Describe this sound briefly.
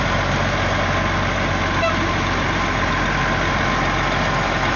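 Ford L8000 truck engine running steadily at low speed, with a few brief sharp clicks.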